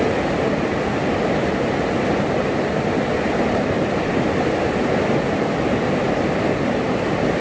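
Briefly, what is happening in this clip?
Steady, loud rush of flowing river water.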